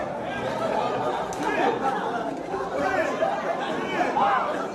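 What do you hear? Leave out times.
Several people talking over one another at once, a steady overlapping chatter of voices.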